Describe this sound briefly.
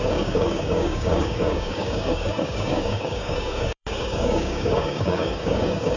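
Electric hand mixer running steadily, its beaters whipping thick royal icing in a plastic bowl.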